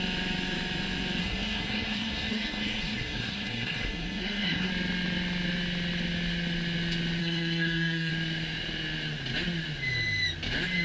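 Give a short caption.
Spec Racer Ford SRF3's four-cylinder engine held at a steady high pitch at full throttle.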